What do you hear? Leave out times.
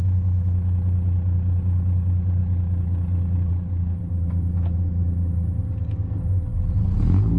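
Ford AU Falcon's 4.0-litre inline six breathing through Pacemaker extractors, a high-flow cat and a 2.5-inch cat-back exhaust.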